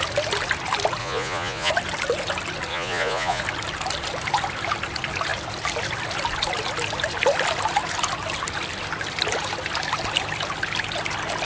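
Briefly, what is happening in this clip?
A steady stream of running water pouring and splashing over a toy race car as it is rinsed by hand.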